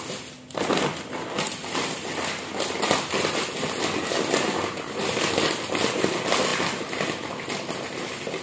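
Clear plastic bags and snack packets crinkling and rustling as they are handled and filled, starting about half a second in.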